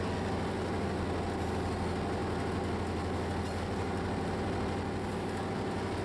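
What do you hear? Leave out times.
Diesel engine of an EMD locomotive built as a GP35, running loud and steady, heard from inside its cab while the train is moving.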